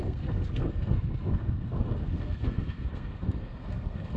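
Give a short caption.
Strong wind buffeting the microphone on an open boat over choppy water, a loud, steady low rumble.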